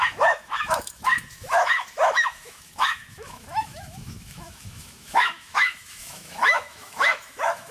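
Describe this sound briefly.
Dogs barking in quick runs of short, high barks, with brief pauses between runs, as they play chase.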